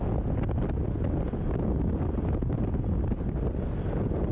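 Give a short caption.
Wind buffeting the microphone, a steady low rumble, over the noise of cars and tractors driving past close by.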